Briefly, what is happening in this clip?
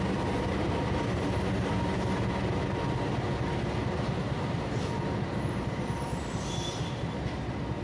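CC206 diesel-electric locomotive hauling a passenger train slowly into the station.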